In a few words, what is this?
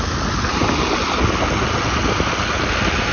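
tractor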